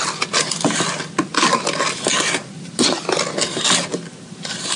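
Wooden spoon stirring and scraping through a thin, lumpy batter in a stainless steel bowl, pressing clumps of cake mix against the side: irregular scrapes and soft knocks, with two short pauses.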